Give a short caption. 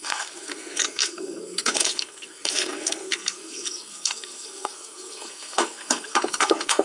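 Digging planting holes by hand in soil: a metal digging tool strikes the ground again and again at an irregular pace. There are a few softer, noisier stretches between the strikes.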